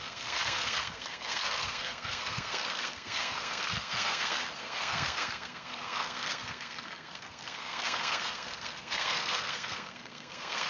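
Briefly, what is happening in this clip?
Large sheets of printed paper crackling and rustling as they are pulled off a tree trunk and bunched up by hand, in uneven surges of crackle.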